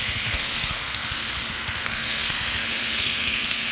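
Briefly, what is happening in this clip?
HO scale model train running on its track, heard from a camera riding on the train.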